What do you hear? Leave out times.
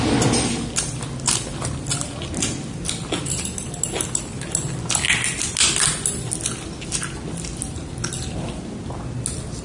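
Close-miked eating by hand: chewing and wet mouth clicks, with crisp crackling as a large curried prawn is pulled apart. The clicks come in dense clusters.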